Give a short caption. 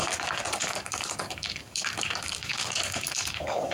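Soaked white soap bar squeezed and rubbed in the hands against a wet sponge: faint wet crackling and squishing in two spells.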